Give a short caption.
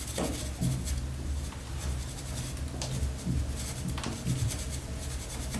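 A long straight rule scraping across freshly applied gypsum plaster on a wall, levelling it: irregular short rasping scrapes with a few sharper clicks and knocks.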